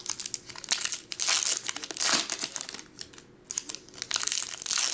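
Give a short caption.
Plastic shrink-wrap and foil card-pack wrappers crinkling and tearing as a box of trading cards is unwrapped and its packs opened, in irregular bursts of rustling.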